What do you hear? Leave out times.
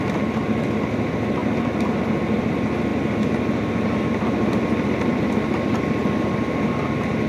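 Miniature ride-on train running along its track, heard from an open passenger car.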